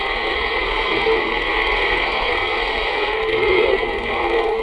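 CB radio receiver on channel 6 putting out steady static hiss between transmissions, with faint whistling heterodyne tones from other carriers coming and going; a low steady tone starts about four seconds in.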